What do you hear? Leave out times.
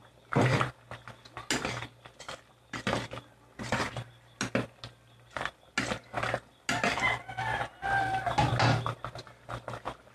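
A spoon stirring thick sambar in a metal pressure-cooker pot, giving a run of short, irregular clinks and scrapes against the pot.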